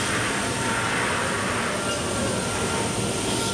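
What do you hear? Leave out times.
C.R. Onsrud five-axis CNC router spindle running at speed while its bit carves a bust from a pink block: a steady, loud machining noise with a thin high spindle whine.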